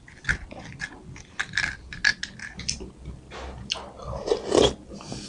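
Close-up eating sounds: wet chewing and mouth clicks, then a loud slurp of kansi beef soup from a spoon about four and a half seconds in, followed by a couple of sharp clicks near the end.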